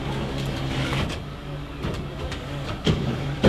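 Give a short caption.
Flatbed tow truck's engine idling steadily.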